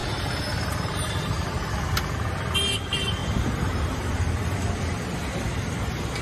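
Roadside street ambience: a steady low rumble with a short vehicle horn toot about two and a half seconds in, and a few light clinks of steel utensils.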